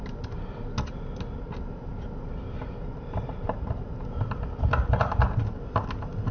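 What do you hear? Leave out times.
Small sharp clicks and taps of a screwdriver and small screws being worked at the power transistors on a car amplifier's metal chassis: a few scattered clicks.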